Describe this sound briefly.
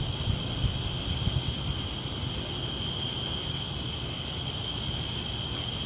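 Night chorus of crickets: a continuous, even high trill.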